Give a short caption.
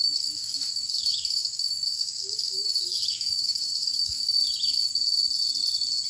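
Steady, high-pitched chorus of insects shrilling without a break.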